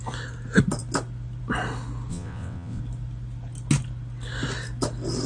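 A few light clicks and taps from small die-cast metal toy cars being handled and set down on a tabletop, with a faint scraping stretch in the middle, over a steady low electrical hum.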